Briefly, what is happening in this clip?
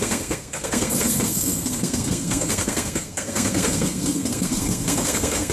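Passenger train passing close by.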